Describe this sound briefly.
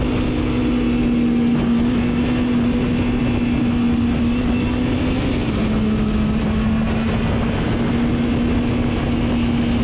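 Motorcycle engine running at a steady cruise under the rider, with wind rushing over the microphone.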